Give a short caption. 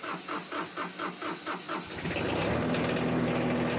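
John Deere 4110 compact tractor's diesel engine cold-started after the glow plugs.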